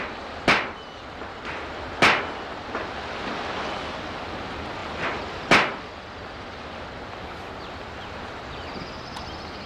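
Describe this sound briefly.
After a brief silence, sharp single hammer knocks come at irregular intervals over a steady outdoor hiss.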